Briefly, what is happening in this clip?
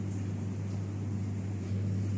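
Whirlpool bathtub's jet pump running with a steady hum while the jets churn and bubble the water.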